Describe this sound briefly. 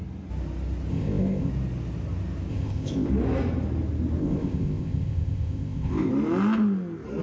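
Ferrari supercar engines idling and being blipped, with several sharp revs that rise and fall back to idle.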